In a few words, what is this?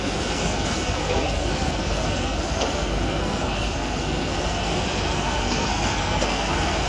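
train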